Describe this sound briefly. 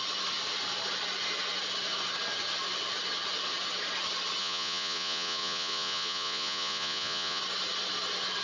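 Vertical band saw running steadily while cutting pine: a constant hum with the hiss of the blade sawing through the wood.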